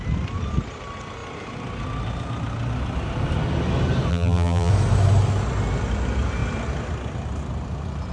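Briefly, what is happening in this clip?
Road traffic: a large vehicle, likely a truck or bus, passing on the street.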